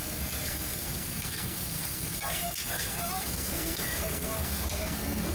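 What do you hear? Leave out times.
A metal spatula scrapes and taps on a flat griddle while sponge dosas cook in butter with a light sizzle, giving repeated scattered clicks and scrapes. A steady low rumble runs underneath.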